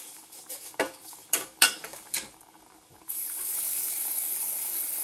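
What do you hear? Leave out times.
Thick tomato and meat sauce with pasta simmering in a pan, bubbles bursting in irregular pops.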